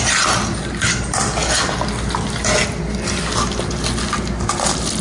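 A utensil stirring chunky guacamole in a stainless steel mixing bowl: faint, irregular scrapes and clicks against the bowl, with one sharper click about a second in.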